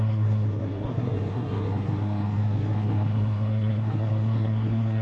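Diesel engine of a heavily loaded dump truck towing a trailer, heard from inside the cab: a steady low drone with no change in pitch.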